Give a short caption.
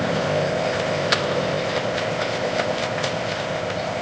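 Case IH Steiger Quadtrac 620's six-cylinder diesel engine working hard under heavy load as it drags a nine-shank inline ripper through hard, drought-dry ground.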